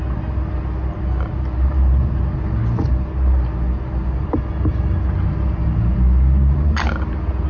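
Steady low background rumble with a few faint clicks, and one sharp tap about six and a half seconds in as a paper instant-noodle cup is set down on the table.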